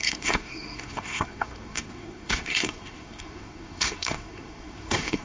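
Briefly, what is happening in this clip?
Large knife chopping into the husk of a green coconut.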